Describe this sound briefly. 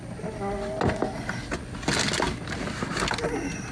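Kitchenware being handled: scattered sharp knocks and clicks.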